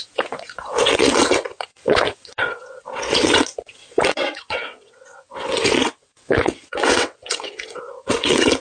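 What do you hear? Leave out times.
Close-miked eating sounds: a plastic spoon clicking and scraping in a nearly empty pot, broth being slurped in short, irregular sips with swallowing between.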